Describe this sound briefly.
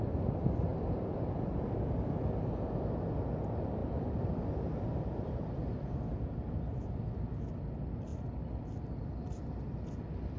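Steady low rumble of a car ferry's machinery heard on board while the ship berths.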